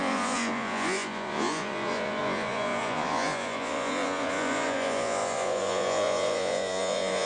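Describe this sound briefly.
Several radio-controlled racing hydroplanes running at high revs together, their engine pitches wavering and sliding up and down as the boats race past and through the turns.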